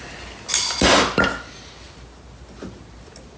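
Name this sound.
blow torch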